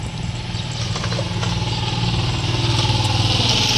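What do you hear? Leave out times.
A motorcycle passing along the road.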